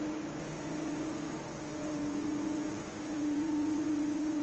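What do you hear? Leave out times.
Biomass gasifier plant machinery running.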